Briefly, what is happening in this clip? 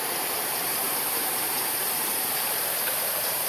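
Steady outdoor forest ambience: an even, hiss-like background.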